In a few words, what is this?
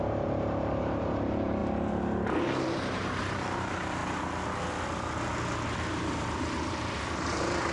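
engine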